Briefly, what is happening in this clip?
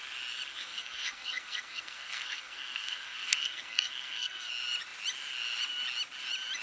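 Blacksmith lapwings giving rapid, repeated sharp metallic 'tink' calls, their alarm call in defence of the nest against the buffalo standing over it.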